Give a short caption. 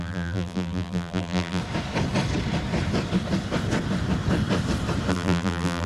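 Two GWR steam locomotives, 'Saint' No. 2999 and Modified Hall No. 7903, double-heading a train past at speed.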